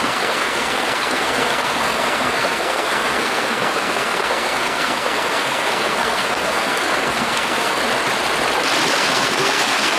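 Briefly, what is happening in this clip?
Shallow rocky stream running steadily over stones.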